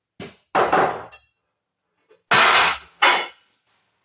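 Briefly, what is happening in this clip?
Solid 40 mm chromed, hardened steel rods knocking and clanking against the steel C-channel die of a homemade press brake as they are set down and shifted into place: about eight separate metal knocks.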